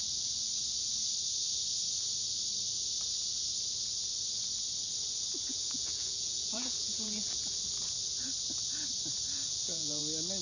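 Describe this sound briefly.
Loud, steady, high-pitched insect chorus drones without a break from the surrounding trees and grass.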